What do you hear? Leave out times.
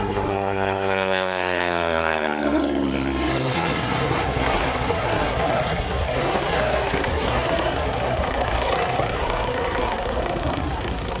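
North American T-6 Texan's Pratt & Whitney R-1340 radial engine and propeller making a low flyby.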